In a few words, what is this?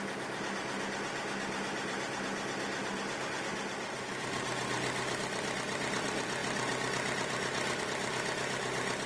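car engine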